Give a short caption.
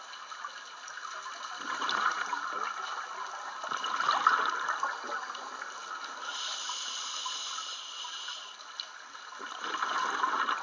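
Scuba diver breathing through a regulator underwater: a hiss of inhalation through the regulator alternating with gurgling surges of exhaled bubbles.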